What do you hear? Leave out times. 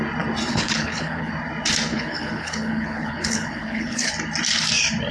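Thin Bible pages being turned one after another, making a series of short papery swishes and crackles, about six of them.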